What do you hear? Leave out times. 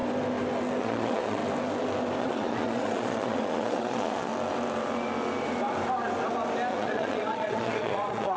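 Slingshot race car engines running at racing speed on a dirt oval, a steady sound whose pitch shifts up and down as the cars go through the turns.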